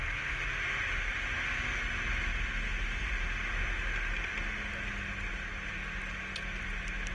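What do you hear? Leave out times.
Wind and road noise rushing past a camera mounted low on the front splitter of a 2016 Dodge Viper ACR at speed.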